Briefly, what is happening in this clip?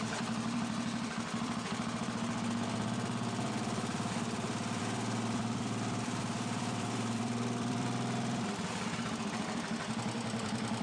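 Cushman Eagle scooter's single-cylinder cast-iron Husky engine running with an even, pulsing beat.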